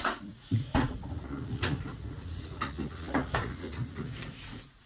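A quick run of sharp clicks at the start, then scattered light clicks and knocks of things being picked up and handled, over a faint low hum.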